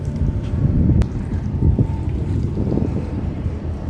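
Wind buffeting the microphone as a steady low rumble, with one sharp click about a second in.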